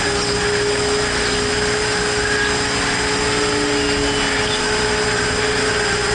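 Steady whine of several small electric RC model planes' motors and propellers flying overhead, heard as a couple of held tones, one drifting slowly lower as the throttle changes. A sharp click near the end.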